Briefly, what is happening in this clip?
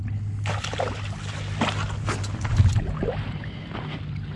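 A hooked trout splashing in shallow water as a landing net is dipped in to scoop it.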